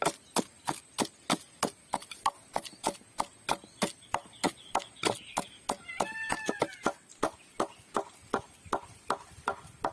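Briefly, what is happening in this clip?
Wooden pestle pounding onions and dried red chillies in a wooden mortar, making lunu miris.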